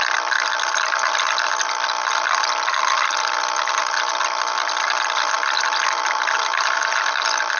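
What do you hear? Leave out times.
Sunnydaze Soothing Matrix tabletop fountain: a thin stream of water falls from its spout onto the mesh grate over its basin, making a steady trickling splash with small crackles.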